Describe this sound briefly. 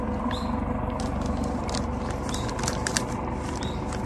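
A cat licking and lapping at a plastic bowl.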